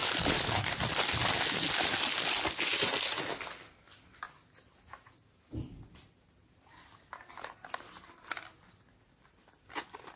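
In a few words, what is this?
cellophane wrap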